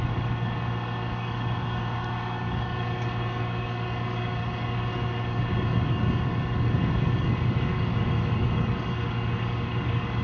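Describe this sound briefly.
Military vehicle's engine running steadily, heard from aboard.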